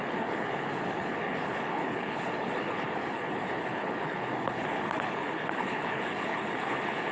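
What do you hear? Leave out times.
Steady rush of the Clark Fork River running high in spring flood, with five sharp clicks.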